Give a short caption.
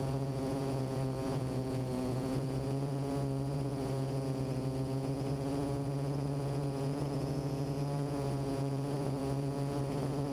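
Parrot AR.Drone quadcopter's electric motors and propellers buzzing steadily while it hovers, heard close up from on board.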